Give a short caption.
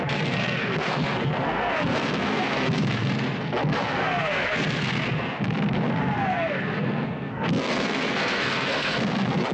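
Air raid bombing: a dense, continuous din of bomb blasts and falling debris. Again and again through it comes the falling whistle of a dropping bomb.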